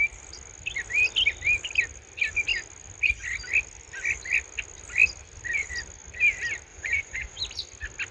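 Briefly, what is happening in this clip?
Outdoor birdsong: many short, quick bird chirps and twitters throughout, over a steady high-pitched insect trill.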